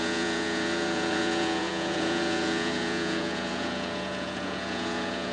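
Tow truck's engine running at a steady, raised speed: a steady hum with several held tones.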